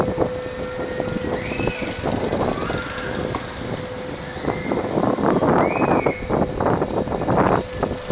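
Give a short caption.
Wind rushing over the microphone of a camera carried on a spinning swing-ride seat, coming in repeated gusts as the seat swings through the air.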